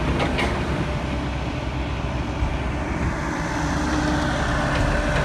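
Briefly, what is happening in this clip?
Heavy diesel engines of a dump truck and an excavator running steadily, low-pitched.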